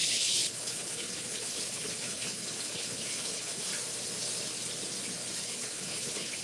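Kitchen sink faucet running while hands are washed under it. The stream is louder for the first second, then drops suddenly to a quieter, steady running.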